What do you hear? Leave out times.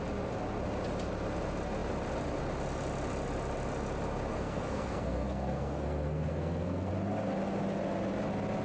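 New Flyer D40i diesel city bus heard from inside the passenger cabin: engine and drivetrain running with road rumble as the bus travels.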